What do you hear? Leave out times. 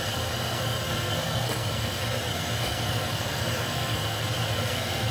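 Shop vacuum running steadily, sucking loose sandy soil up through a 2-inch conduit that is being pushed horizontally into the ground as a makeshift drill.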